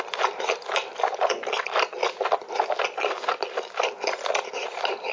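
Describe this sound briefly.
Close-miked chewing and biting of grilled chicken.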